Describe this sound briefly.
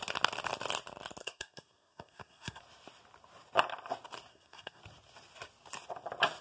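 A deck of tarot cards being shuffled by hand: repeated bursts of rapid flicking and rustling cardstock, with short pauses between the shuffles.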